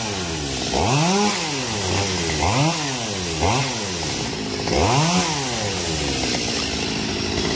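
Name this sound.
chainsaw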